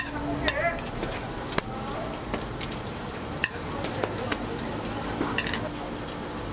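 Mugwort hotteok dough cooking on a hot flat metal griddle: a steady light sizzle, with a few sharp taps and scrapes of a metal spoon and spatula against the griddle.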